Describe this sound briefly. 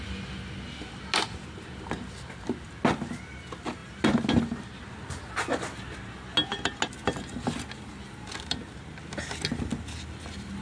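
Metal tools and engine parts clinking and knocking on a workbench, in scattered single strokes and small clusters.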